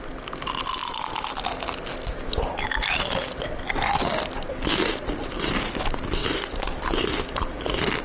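Close-miked biting and chewing of crunchy fried food: crisp, crackling crunches, loudest just after the first bite about half a second in, then steady chewing.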